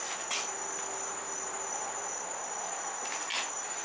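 A steady, thin high-pitched whine over quiet room noise, with two brief taps, one about half a second in and one near the end.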